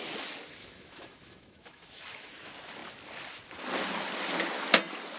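Wind and sea noise, then a louder hiss of wind on the microphone with a single sharp metallic clank near the end from the lid of a stainless rail-mounted boat grill.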